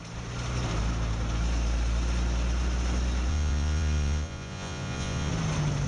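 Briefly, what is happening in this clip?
A motor vehicle's engine runs and revs up and down through stop-and-go traffic.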